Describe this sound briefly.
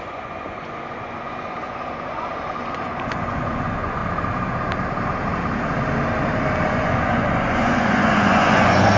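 Fire engine driving past close by with its diesel engine and tyres.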